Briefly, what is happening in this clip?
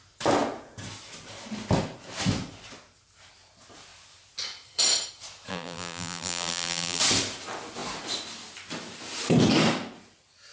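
Polystyrene foam packing and a cardboard box being handled while a bandsaw is unpacked: rustling, scraping and scattered knocks.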